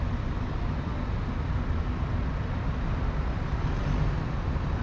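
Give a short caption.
City street traffic: a steady wash of passing vehicles with a low engine rumble.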